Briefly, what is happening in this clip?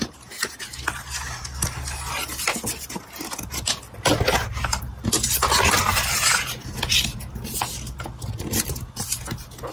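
Cardstock being handled and slid on a cutting mat: paper rustling and scraping with scattered light taps and clicks.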